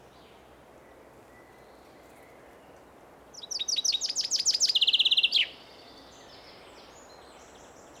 Am Freibad, Bad Berka, Deutschland - Under Woodland
*Recording in AB Stereophony.
Prominent bird vocalization, scattered bird calls and distant drones of cars.
Recording and monitoring gear: Zoom F4 Field Recorder, RODE M5 MP, Beyerdynamic DT 770 PRO/ DT 1990 PRO.